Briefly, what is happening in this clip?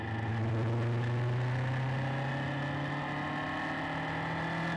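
Onboard sound of a race car's Suzuki Hayabusa 1300 inline-four motorcycle engine under way.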